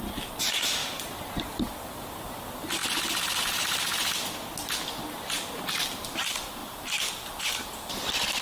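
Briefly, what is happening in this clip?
Airsoft electric guns (AEGs) firing.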